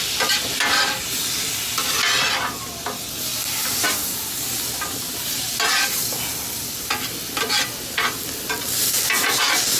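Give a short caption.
Metal spatulas scraping and clacking on a hot flat-top griddle while tossing vegetables and fried rice, with irregular sharp clicks over a steady sizzle of food frying.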